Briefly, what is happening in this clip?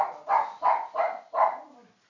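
Dog barking: a few faint barks.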